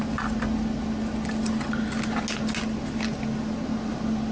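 Hands handling small knife parts and a clear plastic zip bag of bearings: a few light clicks and faint rustling, the sharpest click about half a second in and two more close together near the middle, over a steady low hum.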